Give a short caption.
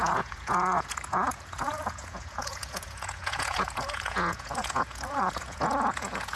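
A flock of domestic ducks quacking and chattering in many short, repeated calls as they feed in the shallows.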